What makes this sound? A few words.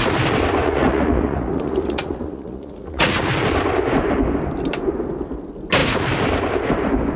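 revolver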